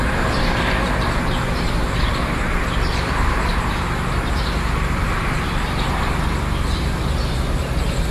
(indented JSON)
{
  "title": "美農村, Beinan Township - Birdsong",
  "date": "2014-09-07 07:17:00",
  "description": "In the morning, Birdsong, Traffic Sound",
  "latitude": "22.84",
  "longitude": "121.09",
  "altitude": "189",
  "timezone": "Asia/Taipei"
}